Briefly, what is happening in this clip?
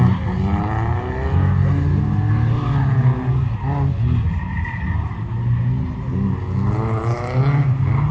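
Car engine revving up and down over and over as it is driven hard through a tight cone slalom, with brief tire squeals now and then in the turns.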